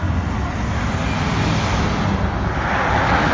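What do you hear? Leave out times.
Highway traffic passing close by.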